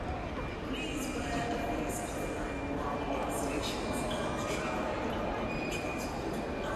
Paddington train station ambience
Ambient noise from Paddington train station, London. Featuring safety announcement, mask mandate announcement and train announcement. Recorded on iPhone 8. Edited with Audacity and ProTools
crowd, station, paddington, London, ambience, announcement, train, field-recording